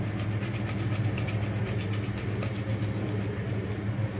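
Boiled potato rubbed up and down a stainless-steel flat grater, faint repeated rasping strokes over a steady low hum.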